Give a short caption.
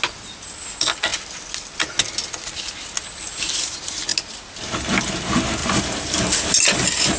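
Clicks and handling noise from the mini lathe's slide handles.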